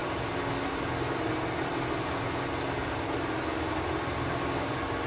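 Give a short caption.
Bridgeport vertical milling machine running steadily on its variable frequency drive, a constant motor hum with one held tone.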